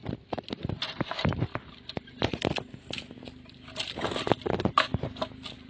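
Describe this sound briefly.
Irregular clattering, clicking and rustling of a bundle of cane sticks being handled and shifted on a wet wooden plank.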